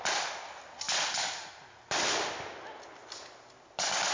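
Rifles firing blanks in single, irregularly spaced shots, about five loud ones and one fainter. Each shot echoes off for half a second or more.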